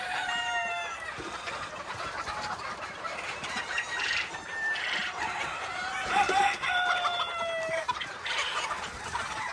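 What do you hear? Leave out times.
A flock of chickens clucking, with roosters crowing again and again over the top.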